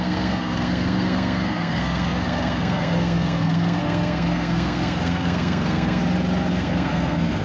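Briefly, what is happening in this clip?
Heavy off-road truck engine labouring in deep mud, its revs rising and falling in long surges as the driver works the throttle.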